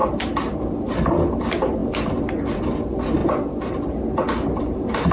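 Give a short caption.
Screws being driven by hand into a flat-pack writing desk: faint scattered clicks and creaks of the screw and tool turning.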